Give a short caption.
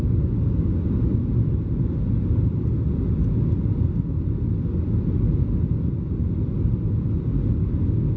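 Steady cabin noise of a Boeing 737-800 on approach with flaps extended: a deep, even roar of its CFM56 engines and the airflow over the airframe, heard from a window seat over the wing.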